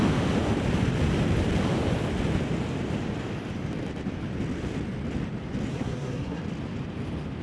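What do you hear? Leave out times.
2023 Kawasaki Ninja 650's parallel-twin engine held at a steady high note near top speed, under heavy wind rush.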